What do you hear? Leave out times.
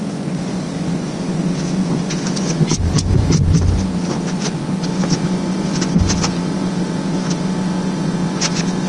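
Wooden ladder-end frame being assembled by hand on a workbench.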